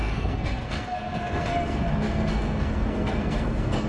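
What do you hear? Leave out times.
Hong Kong double-decker tram running on its street track, heard from the upper deck.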